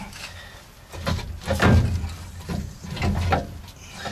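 A heavy metal part being worked back into the axle housing by hand: a series of separate knocks and scrapes, roughly one every half second to a second, starting about a second in.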